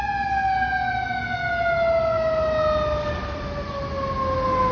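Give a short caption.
Fire engine's siren winding down: one long tone that falls steadily in pitch from high to low, with low road noise underneath.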